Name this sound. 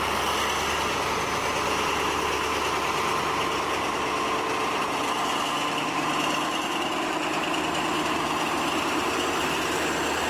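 diesel locomotive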